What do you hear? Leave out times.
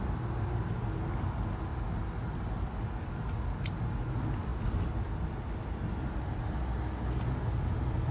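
Steady low rumble of a coach heard from inside its passenger cabin, with a faint click or two.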